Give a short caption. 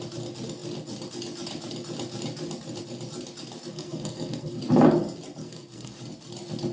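Wire hand whisk beating eggs and sugar in a glass bowl, a fast steady run of strokes clattering against the bowl as the sugar is whisked until it dissolves.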